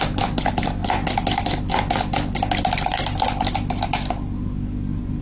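Chopsticks beating raw egg with chopped vegetables in a plastic container, rapidly clicking against the container's sides and bottom at about ten strokes a second. The beating stops about four seconds in.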